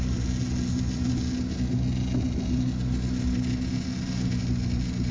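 Small outboard motor on an inflatable boat running steadily at trolling speed, a constant hum, over the rushing hiss of the wake and wind.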